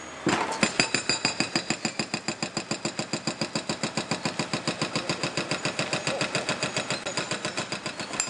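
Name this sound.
hydraulic breaker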